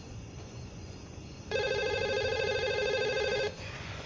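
Telephone ringing: one ring about two seconds long, starting a little under two seconds in.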